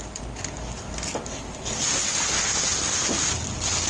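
Plastic bubble wrap rustling and crinkling under a hand handling a wrapped package, a scatter of small crackles, faint at first and louder from about halfway.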